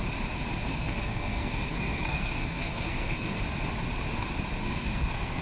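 Waterfall cascade rushing steadily, with a faint steady high tone above the rush.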